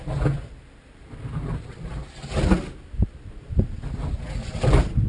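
Kinetic K2M dynamic-soaring glider rushing past on its loops: three swelling passes of airflow noise about every two and a half seconds. Low wind rumble and a few short thumps of wind on the microphone run underneath.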